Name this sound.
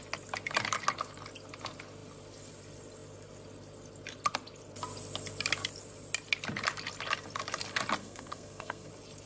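water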